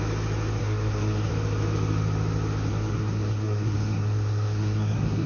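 Diesel engine of road-paving machinery running at a steady speed, a constant low hum that holds even pitch throughout.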